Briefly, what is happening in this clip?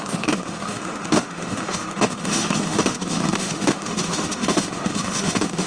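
Bicycle rattling and clicking as it is ridden, with irregular sharp knocks over a steady rumbling noise.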